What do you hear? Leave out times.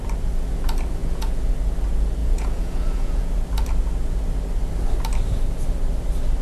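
Scattered single clicks of a computer mouse at irregular intervals, about a dozen, over a low steady hum.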